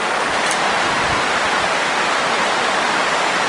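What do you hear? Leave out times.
Steady rushing of river water tumbling over and below a boulder weir.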